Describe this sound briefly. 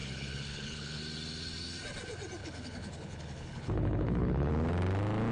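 Turbocharged Subaru WRX flat-four engine pulling under acceleration.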